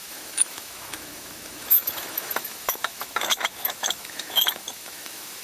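Steel chain links and metal fittings clinking and knocking as a chain winch-tensor block is fitted to the base of a Hi-Lift jack: a run of sharp metallic clinks starting about two seconds in.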